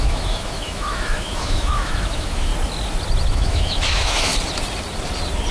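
Several birds chirping and calling over a steady low rumble, with a short burst of noise about four seconds in.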